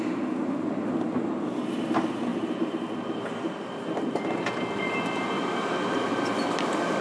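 Running sound heard from inside a JR 103 series (1500 subseries) motor car with MT55 traction motors: a steady rumble of wheels and motors under way. Thin high steady tones come in about one and a half seconds in and again near the middle.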